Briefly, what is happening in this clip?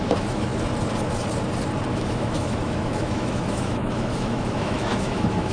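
Steady, even noise with a low constant hum underneath, unchanging throughout; no distinct handling sounds stand out.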